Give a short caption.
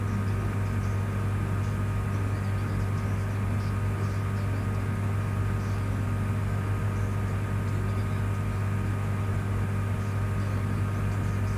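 Steady low hum with a faint hiss over it, unchanging throughout.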